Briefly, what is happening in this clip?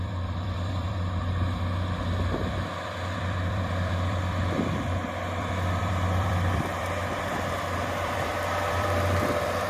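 John Deere 9R 490 tractor's diesel engine running under load as it pulls a corn planter past.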